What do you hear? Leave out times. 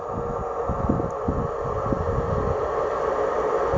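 Electric passenger train approaching along the track and running past the platform.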